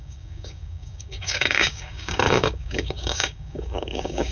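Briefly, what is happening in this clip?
Pages of a paperback sticker activity book being turned and smoothed flat by hand, the paper rustling and crinkling in irregular bursts.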